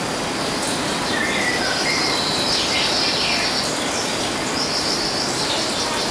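Steady room noise with a few faint high-pitched tones about two to three seconds in and again near the end.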